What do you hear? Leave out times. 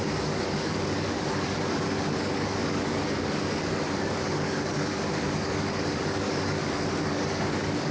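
Steady, loud roar of steel-plant machinery at a hot-metal ladle, a constant rushing noise with a steady hum, unchanging throughout.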